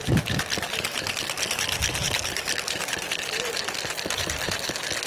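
Ice rattling rapidly in a cocktail shaker shaken hard by hand, mixing a bourbon, passion fruit and egg-white cocktail. The rattle is fast and even, with a few dull knocks about half a second in.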